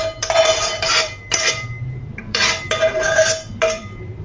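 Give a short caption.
Metal spoon scraping tomato sauce out of an enamel saucepan.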